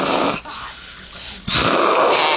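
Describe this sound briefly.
Baby laughing.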